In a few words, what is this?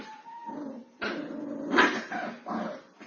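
dog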